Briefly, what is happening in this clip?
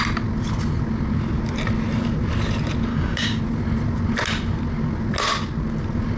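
Sharp metallic clicks and clacks from a rack-mounted cable system's locking mechanism being worked by hand. The clicks come at irregular intervals.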